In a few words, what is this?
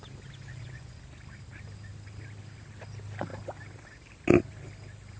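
duck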